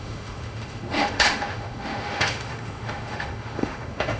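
Romex cable being fed through the sheet-metal housing of a fluorescent light fixture held against the ceiling: faint rustling and a few brief scrapes and knocks of cable and hands on the metal.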